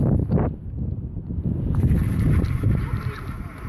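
Wind buffeting a phone's microphone on a bicycle coasting downhill: a heavy, rough low rumble that dips briefly about a second in and then returns.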